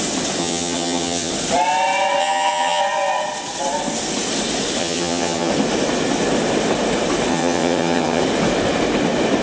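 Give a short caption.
BR Standard Class 7 'Britannia' Pacific steam locomotive 70000 and its coaches rolling slowly past.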